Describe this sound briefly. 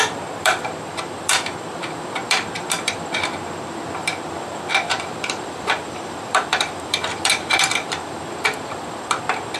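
Hand wrench tightening a half-inch nut on a pump housing.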